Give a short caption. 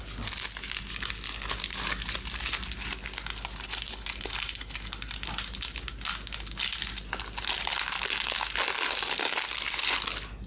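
The wrapper and silver foil of a four-finger KitKat bar being torn open and crinkled by hand.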